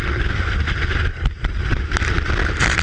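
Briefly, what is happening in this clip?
A ski running over snow, heard through a camera mounted on the ski itself: a steady, loud rumble and hiss of the ski base and edges on the snow, full of small irregular crackles.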